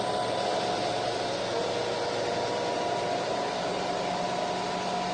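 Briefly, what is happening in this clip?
Heavy-haul rig moving a load on a Scheuerle modular trailer at crawling speed.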